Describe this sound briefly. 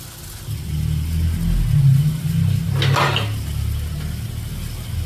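Water boiling in a large aluminium pot on a gas burner.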